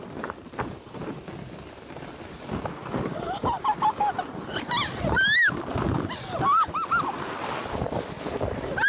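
Wind rushing over the microphone during a ride on an inflatable snow tube, with girls squealing in high-pitched shrieks several times from about three and a half seconds in, the loudest just before the end.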